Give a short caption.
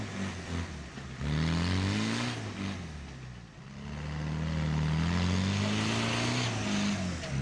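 Land Rover Discovery's engine revving hard in repeated bursts as it claws up out of a deep rut, its pitch rising and falling with each stab of throttle.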